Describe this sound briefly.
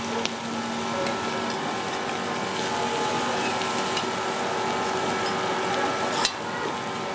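Sambal-coated stingray on a banana leaf sizzling on a hot griddle, a steady hiss.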